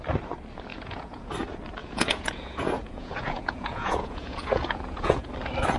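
Footsteps crunching in fresh, packed snow at a steady walking pace, about two steps a second.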